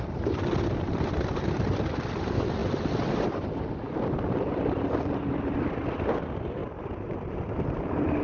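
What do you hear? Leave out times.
Wind rushing over the microphone and road noise from a moving car, with a Lamborghini Huracán's V10 running close by. The sound swells louder several times.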